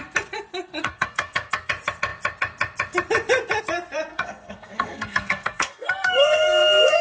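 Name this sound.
knife chopping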